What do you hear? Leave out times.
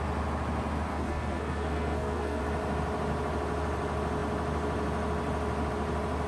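Gardner 6LXB straight-six diesel engine of a 100 kVA generating set running at a steady speed, heard close up. The engine's low hum has a constant steady tone over it.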